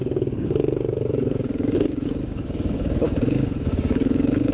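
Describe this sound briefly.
Dirt bike engine ridden hard, revving up and down over and over as the throttle opens and closes, with a few sharp ticks and clatter along the way.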